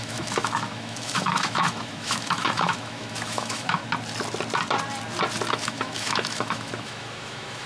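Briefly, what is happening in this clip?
Irregular crinkling of a plastic bag and plastic gloves, with soft thuds and clicks, as cooked pork back bones are lifted from a basket and stacked into a metal hot pot. A faint steady low hum runs underneath.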